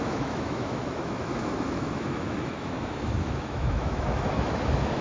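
Ocean surf washing on a rocky shore, with wind buffeting the microphone in low gusts from about three seconds in.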